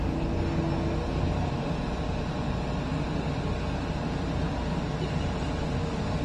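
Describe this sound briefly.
Tren Ligero light-rail train running along the line: a steady, even rumble.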